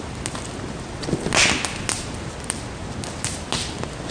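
Footsteps on the forest floor with dry twigs snapping underfoot: scattered sharp cracks, the loudest about one and a half seconds in.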